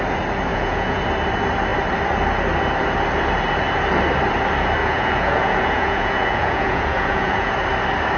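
Jet engines of a twin-engine widebody airliner taxiing at low power: a steady rumble with a thin high whine over it.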